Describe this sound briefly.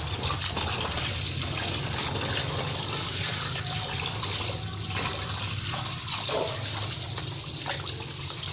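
Water running from a tap into a plastic basin of water, splashing steadily, with small sloshes as a large snakehead fish is scrubbed and rinsed by hand.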